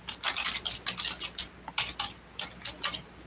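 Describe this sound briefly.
Typing on a computer keyboard: a faint run of irregular keystrokes as a short name is entered.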